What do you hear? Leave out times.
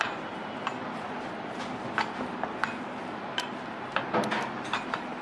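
Utensils clinking and tapping at a street-food stall's counter.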